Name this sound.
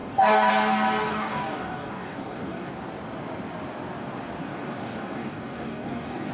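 fire engine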